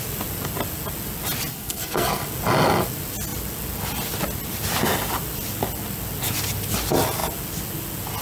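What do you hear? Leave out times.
Cross-stitch needle popping through stiff Aida cloth in an embroidery hoop and floss being drawn through.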